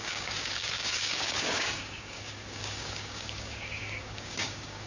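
A banana plant's stem toppling over: its leaves rustle louder for about a second and end in a crash about one and a half seconds in. A single sharp knife chop into the fallen stem follows near the end.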